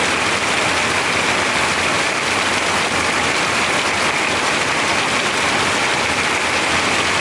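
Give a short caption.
Heavy rain drumming on a corrugated metal-sheet roof: a dense, steady, loud patter with no let-up.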